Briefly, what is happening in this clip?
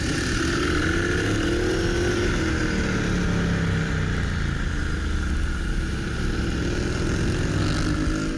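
Motorcycle engine heard from on board on a race circuit, its pitch climbing with each burst of acceleration and dropping back off the throttle, several times over.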